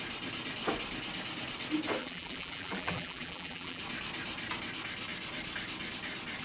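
Soft charcoal pencil scribbling back and forth on paper, a steady scratchy rubbing at about six or seven strokes a second as a dark background is filled in.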